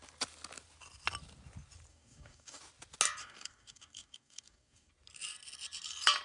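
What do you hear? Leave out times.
A rusted sheet-metal disc and a clay target being picked up and knocked together by hand.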